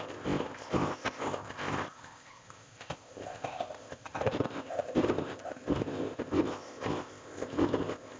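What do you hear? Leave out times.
Chewing a mouthful of matcha-powder-dusted ice: rapid runs of crunching, with three short pauses between runs.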